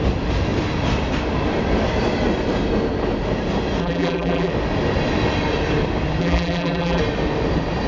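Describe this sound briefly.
Open-top coal cars of a CSX coal train rolling past at close range: a steady, loud rumble of steel wheels on the rails with a repeating clickety-clack as each car's wheels go by.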